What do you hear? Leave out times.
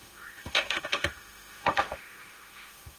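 Small sharp clicks and taps from a small black model-locomotive part with a wire lead being handled and pressed against a hard work surface.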